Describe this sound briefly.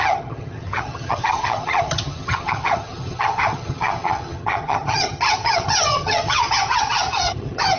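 Asian small-clawed otter chirping.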